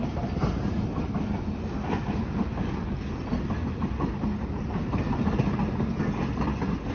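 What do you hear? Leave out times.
Pakistan Railways diesel-hauled express passenger train running through a station at speed.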